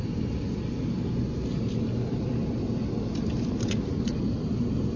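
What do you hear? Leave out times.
Airbus A350-900 cabin noise in flight: a steady low rumble.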